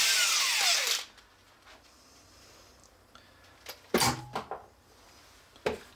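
A short beep, then a power tool runs in one loud burst of about a second and a half, a whine falling in pitch through it, and cuts off abruptly. A few sharp knocks follow later.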